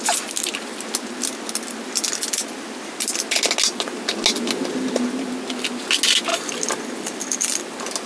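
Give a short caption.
Hard plastic toy playset parts being handled and fitted together: irregular clicks, clacks and rattles of plastic pieces snapping into place and knocking against each other.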